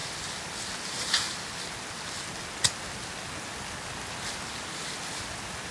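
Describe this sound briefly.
Spade digging into leaf-covered garden soil.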